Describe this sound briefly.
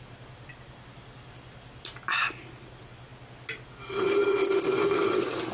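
A person drinking from a bottle: a swallow.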